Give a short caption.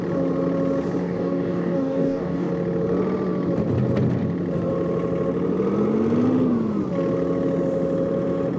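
John Deere 3046R compact tractor's diesel engine running steadily at working speed as the loader bucket pushes snow.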